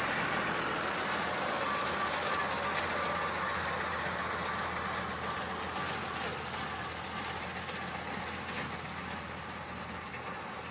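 NH Fiat 480 tractor's diesel engine running steadily under load, driving a front-mounted reaper binder as it cuts wheat. The sound fades slightly as the tractor moves away.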